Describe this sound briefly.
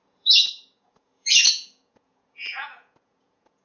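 African grey parrot calling.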